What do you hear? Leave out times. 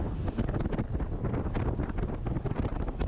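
Wind buffeting the microphone of a camera riding on a moving bicycle: a loud, steady low rumble that swells and dips in gusts.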